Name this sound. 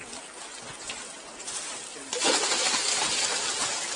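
water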